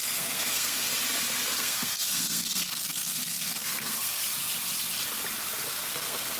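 Kitchen tap running steadily into a plastic bowl of rice as a hand swirls the grains in the water, slightly louder for a couple of seconds partway through.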